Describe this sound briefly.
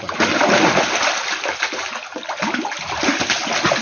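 A mass of catfish thrashing and splashing in shallow water at the surface as they feed on crackers.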